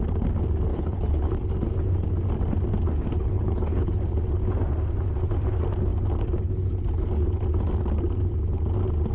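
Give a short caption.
Steady wind rumble on an action-camera microphone over the rattle and crunch of a mountain bike riding fast down a rough dirt singletrack.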